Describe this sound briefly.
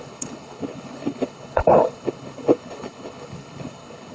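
Clicks from moves being played on an online chess board.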